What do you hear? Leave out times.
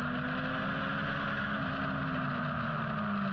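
Onboard sound of a motorcycle engine on a racetrack. The engine note climbs and drops several times as the rider opens and closes the throttle through the corners.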